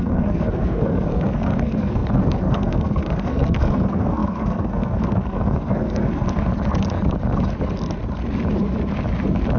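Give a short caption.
Specialized Rockhopper Comp mountain bike rolling downhill on a rocky dirt trail: a steady rumble of tyres on dirt and loose stones, with wind rushing over the microphone and frequent sharp clicks and rattles from the bike jolting over rocks.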